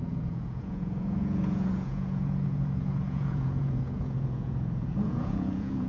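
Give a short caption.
Dodge Challenger R/T's 5.7-litre Hemi V8 running at low city-driving speed, heard from inside the cabin. The engine note dips and climbs several times as the car eases off and picks up again, with a few quick rises and falls in pitch and a few short sharp sounds over the top.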